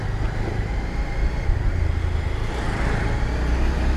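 Wind rumbling on the microphone with engine and road noise while riding a motorbike along a street; scooters pass close by at the start.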